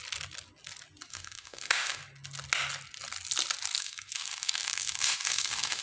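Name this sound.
wrapping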